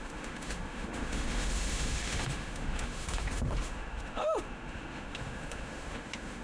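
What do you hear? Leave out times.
Rustling and handling noises: a sleeping bag and bedding being moved.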